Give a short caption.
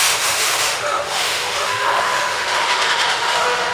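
Ski edges carving and scraping on hard-packed race snow.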